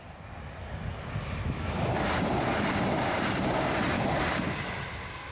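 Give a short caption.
Electric passenger train passing over a level crossing at speed.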